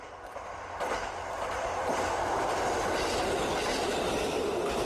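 LEGO model of a KiHa 150 railcar running on plastic LEGO track, its wheels and motor making a steady rattling clatter that grows loud about a second in as it comes close.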